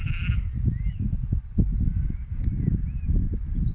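A sheep bleats once, briefly, just after the start, over a loud, uneven low rumble that runs throughout, with a few faint high chirps later on.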